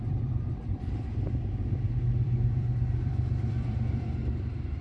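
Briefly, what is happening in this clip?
A BNSF ES44AC locomotive's Nathan K5HL five-chime air horn sounds the grade-crossing signal: long, long, short, long. After the horn stops, the locomotives' diesel engines run with a steady low rumble and the wheels on the rails as they pass close by.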